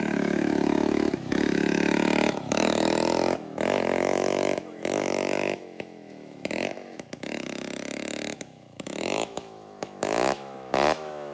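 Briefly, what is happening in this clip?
Small motorcycle and scooter engines, with passing cars, labouring over a broken gravel road, revving up and down with some clatter.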